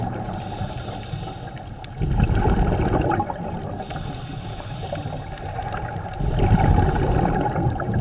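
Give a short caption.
Scuba diver breathing through a regulator underwater.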